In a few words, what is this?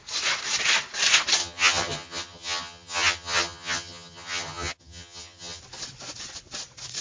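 rake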